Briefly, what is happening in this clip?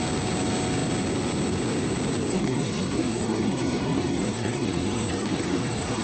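RC model airplane's motor and propeller running steadily in flight, heard from on board under heavy wind rush.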